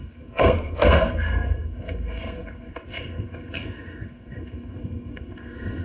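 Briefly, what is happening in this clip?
Nylon gear being worked onto the power feed shaft against its metal housing: light handling clicks and scrapes.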